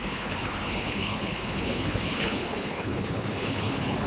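Steady open-air noise beside calm sea water: light wind on the microphone mixed with the wash of water, with a faint steady low hum underneath.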